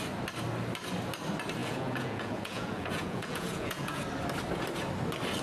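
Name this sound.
food preparation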